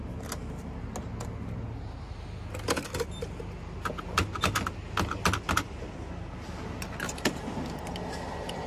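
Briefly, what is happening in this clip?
Car engine running steadily with a low hum.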